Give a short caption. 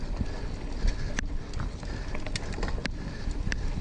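Mountain bike ridden along a dirt singletrack: the rumble of tyres on the trail and wind buffeting the microphone, broken by frequent sharp clicks and knocks as the bike rattles over bumps.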